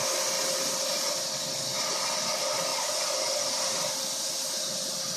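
Shop vacuum running as a blower, its hose pushing air into a handmade jet engine to spin the turbine up: a steady rushing hiss with one steady tone.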